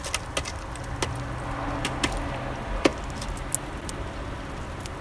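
Irregular sharp clicks and taps of a bullfinch pecking and cracking sunflower seeds in a tray of seeds and husks, the loudest click about three seconds in. A faint low hum runs under the clicks from about one to three seconds in.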